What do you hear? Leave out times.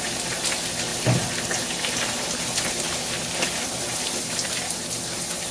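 Chicken wings frying in a skillet of hot oil: a faint steady sizzle full of small crackles and pops.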